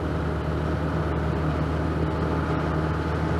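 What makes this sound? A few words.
vehicle engine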